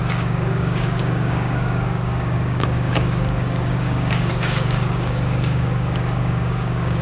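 Steady low electrical or mechanical hum, with a few faint soft clicks from the monkeys being handled on the bedding.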